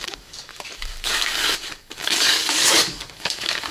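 Paper wrapping being torn and crumpled off a book, in irregular rustling bursts with sharp crackles, loudest from about a second in to three seconds in.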